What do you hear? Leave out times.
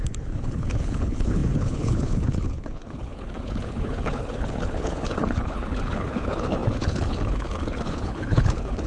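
Riding wind rushing over a handlebar-mounted camera's microphone as a mountain bike rolls down a stony dirt trail, with the tyres crunching over gravel and the bike rattling in many short knocks.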